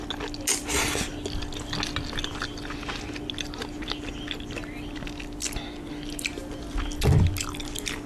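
Close-miked chewing of sauced fettuccine noodles: a slurp of a noodle strand about half a second in, then wet mouth clicks and smacks. A loud dull thump about seven seconds in, over a faint steady hum.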